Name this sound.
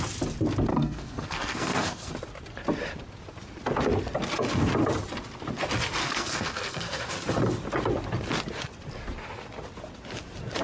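pouring grain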